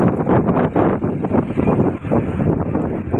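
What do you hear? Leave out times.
Brief voices over the noise of a moving vehicle.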